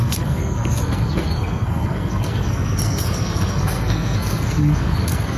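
Outdoor background noise: a steady low hum with scattered faint clicks and short chirps, and one brief low tone about four and a half seconds in.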